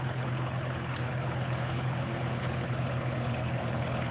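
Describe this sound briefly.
Engine of an antique Cockshutt farm tractor running steadily at low speed as the tractor drives slowly past.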